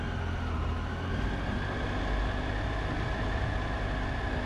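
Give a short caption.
Triumph Tiger 800 inline-triple motorcycle engine running at speed under a heavy rumble of wind and road noise.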